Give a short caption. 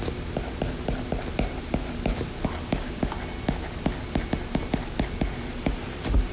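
Stylus tapping and clicking on a tablet's glass screen while handwriting.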